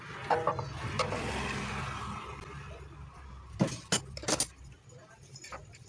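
Metal hand tools clinking against the cut-off saw's metal parts: a few light clicks, then three sharp metallic clinks close together about four seconds in, over a faint low hum.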